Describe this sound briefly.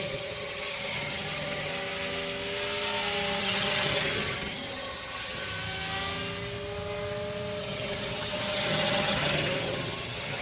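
Align T-REX 500 electric RC helicopter in flight.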